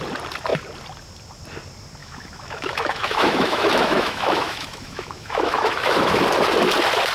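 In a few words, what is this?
dog splashing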